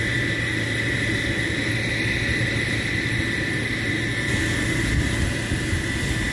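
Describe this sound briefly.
A flatbed tow truck's engine running steadily with a low, even hum.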